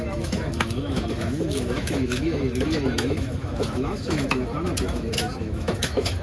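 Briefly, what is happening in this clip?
A large knife scraping scales off a red snapper and striking the wooden chopping block: a quick, irregular string of sharp scrapes and clicks.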